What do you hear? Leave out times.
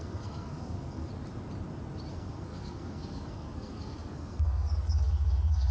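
Outdoor ambience of birds chirping faintly over a steady low rumble.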